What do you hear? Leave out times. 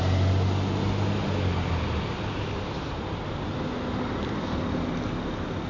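A motor vehicle passing on the street.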